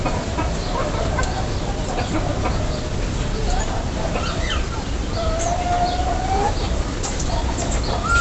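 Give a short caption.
Birds calling in the background: scattered short chirps and calls.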